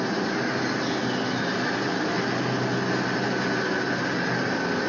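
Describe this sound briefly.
Steady room hum with a faint higher whine.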